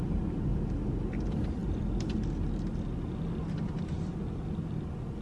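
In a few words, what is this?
car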